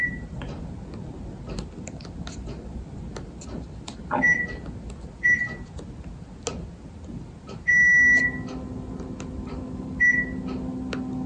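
Panasonic CS-222CF-W room air conditioner beeping as it receives remote-control commands: four short high beeps and one longer beep, among the faint clicks of the remote's buttons being pressed. Right after the long beep a steady low hum starts.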